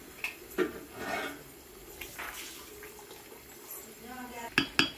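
Kitchen pots and utensils knocking: one sharp knock about a second in and two sharp knocks close together near the end, over indistinct voices.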